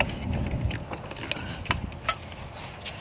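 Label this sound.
handling noise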